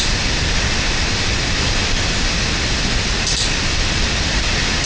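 Computer mouse button clicks: a click right at the start, a double-click about three and a half seconds in and another near the end, over faint hiss.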